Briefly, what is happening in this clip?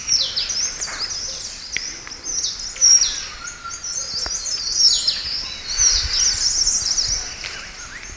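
Small songbirds chirping and twittering in the dawn chorus: many quick, high, overlapping calls, some sweeping downward, all faint.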